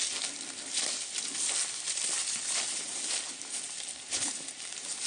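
Footsteps crunching through dry fallen leaves on a forest path, an uneven run of steps.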